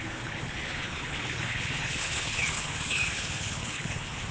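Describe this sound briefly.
KTM Class 83 electric multiple unit approaching at low speed.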